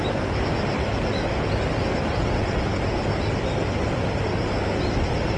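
Steady rush of sea surf washing over rocks below a cliff, even in level throughout. Over it, a few faint short high chirps and a faint, evenly pulsing high trill.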